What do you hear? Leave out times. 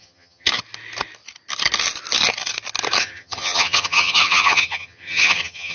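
A metal bar scraping, prying and chipping at crumbly quartz-vein rock, making gritty scraping and crunching strokes.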